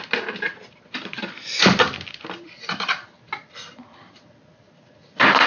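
A hard plastic-and-metal LiDAR housing cover being lifted off and handled: scattered clicks, scrapes and light knocks, then a sharp knock near the end as it is set down on a wooden board.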